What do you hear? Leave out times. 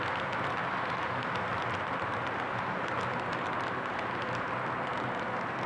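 Model freight train cars rolling past on the layout's track: a steady rolling noise of wheels on the rails, with many small irregular clicks.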